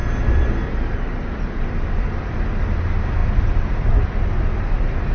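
Ashok Leyland coach driving on a highway, heard from inside the front of the cabin: a steady engine and road rumble.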